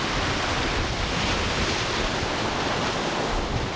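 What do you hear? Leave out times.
Steady rush of river whitewater with wind buffeting the microphone.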